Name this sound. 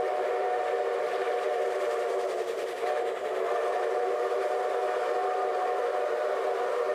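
steam locomotive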